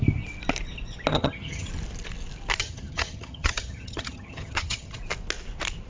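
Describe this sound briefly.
Kitchen food-preparation handling sounds.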